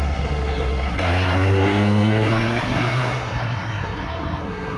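A car engine running and rising in pitch as it speeds up, loudest about two seconds in and then fading.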